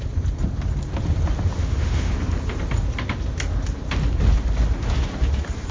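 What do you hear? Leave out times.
Steady low rumble of a moving vehicle heard from inside, with knocks and rustles from a phone being handled and carried.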